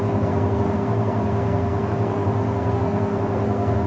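Steady mechanical hum with constant tones in it, unchanging throughout.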